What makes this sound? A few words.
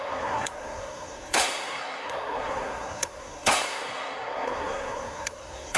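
pistol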